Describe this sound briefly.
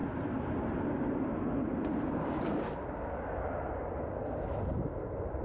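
Loud jet noise from a pair of MiG-29AS fighters, each with two Klimov RD-33 turbofans, making a low pass over the runway.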